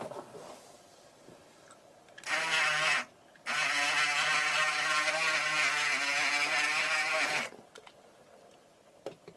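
Small electric motor of a LEGO model train's automatic sliding door whining as it drives the door: a short run of under a second as the door opens, a brief pause, then a steady run of about four seconds as it closes.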